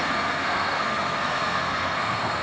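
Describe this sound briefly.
LORAM rail grinder grinding the rail in the distance: a steady, even rushing roar with a faint high whine, broken by a few brief low thumps.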